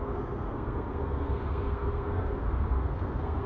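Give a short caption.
Boeing 737-8 MAX's CFM LEAP-1B jet engines at taxi idle, heard from a distance: a steady low rumble with a steady hum on top.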